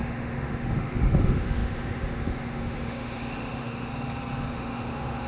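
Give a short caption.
Farm tractor's diesel engine idling steadily with an even hum.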